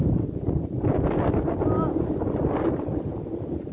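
Wind buffeting the phone's microphone, a loud, steady low rumble, with a brief bit of a woman's voice about two seconds in.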